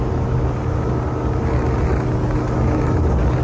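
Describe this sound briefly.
Speedboat engine running steadily at cruising speed.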